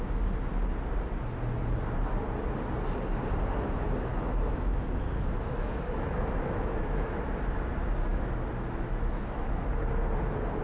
Pulaski Bridge, NY, Verenigde Staten - Bridge stairs
Zoom H4n Pro
November 2019